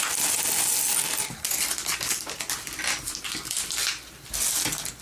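Small plastic LEGO pieces clattering and clicking onto a wooden tabletop as a parts bag is emptied, in several bursts of clicks.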